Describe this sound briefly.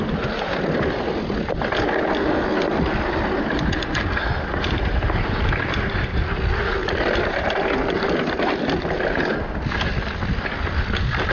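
Mountain bike riding down a dirt singletrack: tyres rolling and crunching over dirt and small stones, with the bike rattling and frequent sharp clicks and knocks as it goes over bumps.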